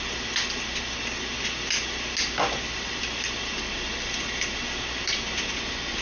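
A kitchen knife cutting around a Korean zucchini over a plastic cutting board, making about seven faint, sharp clicks at irregular intervals.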